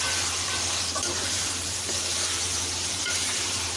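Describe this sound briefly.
Wild bitter gourds sizzling as they are stir-fried in onion-tomato masala, with a steady hiss of frying and a few sharp clicks as the pot is stirred.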